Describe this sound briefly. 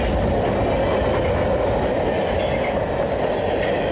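Freight train of covered hopper and tank cars rolling past close by: a steady, loud rumble of steel wheels on rail, with wheels clicking over the rail joints.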